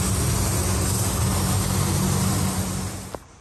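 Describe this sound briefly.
Steady hiss of a gravity-feed paint spray gun spraying paint in a spray booth, over the steady rush and low hum of the booth's air.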